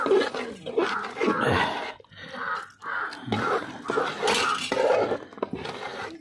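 A long metal spoon stirring and scraping mutton curry in a metal handi, in irregular strokes with sharp clinks of metal on the pot.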